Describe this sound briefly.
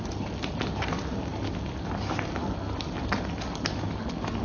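Chocolate syrup of cocoa, sugar and water simmering in a pan, bubbling over a steady hiss, while a wooden spoon stirs it and now and then knocks against the pan.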